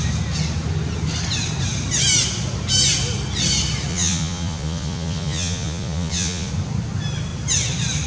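Repeated short, high-pitched animal calls, each sliding downward, coming about once or twice a second over a steady low rumble.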